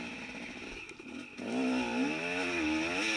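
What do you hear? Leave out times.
Off-road enduro motorcycle engine being ridden hard along a rough trail, heard close from the bike itself.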